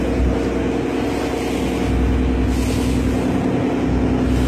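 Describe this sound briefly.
Ferry's engine droning steadily, a constant hum, with a low rumble of wind on the microphone.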